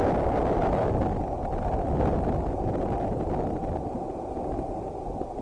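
Wind buffeting the camera's microphone as the snowboarder rides downhill: a steady, very loud rumbling rush that overloads the recording.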